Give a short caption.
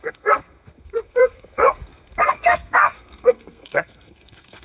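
Segugio Italiano scent hounds giving voice while working a scent: bouts of quick, high yelps and barks, several in a row.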